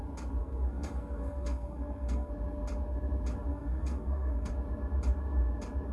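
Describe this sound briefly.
Chinese diesel night heater running during warm-up.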